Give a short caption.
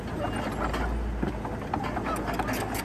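Heavy diesel earthmoving machinery running.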